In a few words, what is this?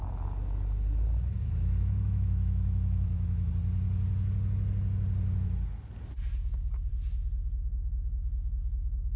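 pickup truck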